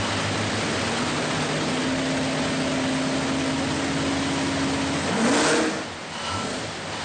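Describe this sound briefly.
347 cubic-inch stroker small-block Ford V8 running on an engine dyno.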